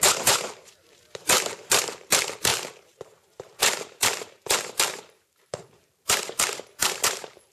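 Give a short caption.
Semi-automatic pistol firing rapid strings of shots, in quick pairs and bursts of up to about six.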